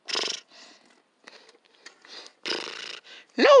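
A voice making a string of short, breathy, growly play noises, then shouting "No" near the end.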